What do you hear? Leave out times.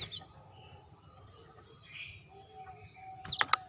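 Domestic canary giving brief chirps, with a few sharp clicks.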